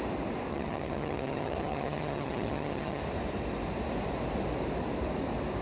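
Ocean surf breaking and washing ashore: a steady, even wash of noise with no single crash standing out.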